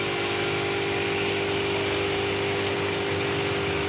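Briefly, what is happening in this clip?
Aquarium pump humming steadily, an even electric drone with a few fixed tones and no change in pitch or level.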